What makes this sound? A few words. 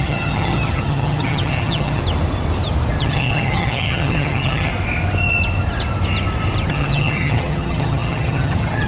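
bird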